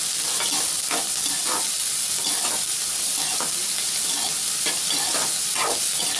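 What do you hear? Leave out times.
Chopped onions sizzling as they fry in hot mustard oil in an aluminium kadhai, with a spatula scraping and knocking against the pan as they are stirred.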